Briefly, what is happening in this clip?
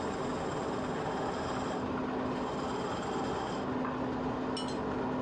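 Wood lathe running with a steady hum while a chisel scrapes the spinning wooden spindle.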